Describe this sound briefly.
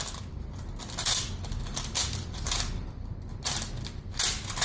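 Rapid, irregular clicking and clacking of a Valk Power 3x3 speedcube being turned at speed during a solve.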